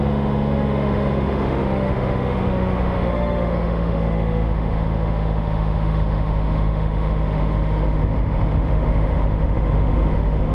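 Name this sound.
paramotor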